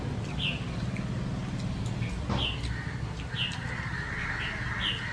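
A bird calling, four short calls spread a second or so apart, over a steady low background hum.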